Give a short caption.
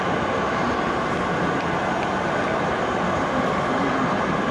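Steady, dense background noise of a large exhibition hall, an even rush with a faint steady tone in it and no distinct events.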